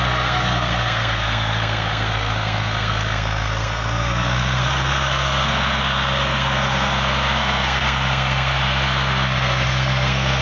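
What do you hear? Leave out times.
Sonalika Tiger tractor's diesel engine running steadily under load, driving a rotavator that churns through the soil in low-range fourth gear.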